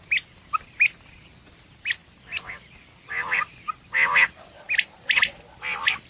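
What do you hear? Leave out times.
Male rain quail calling: short, sharp, high notes repeated rapidly, often in pairs.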